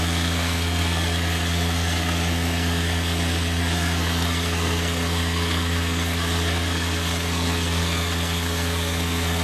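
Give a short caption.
Self-propelled sand topdresser running at a steady speed while its rear brush spreads sand: an even, unchanging mechanical drone with a steady whine.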